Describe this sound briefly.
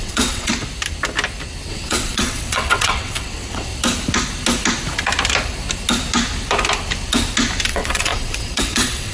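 Ratchet wrench clicking in short, irregular runs of sharp metallic clicks while the connecting-rod cap bolts are run down.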